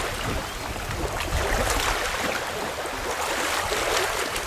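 Wind buffeting the microphone in a fluctuating low rumble, over the steady wash of river water lapping at the shore.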